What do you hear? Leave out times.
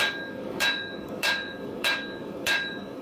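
Hand hammer striking red-hot cable Damascus steel on an anvil, drawing the bar out in length.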